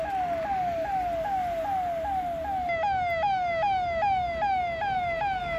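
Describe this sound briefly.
Emergency vehicle siren yelping.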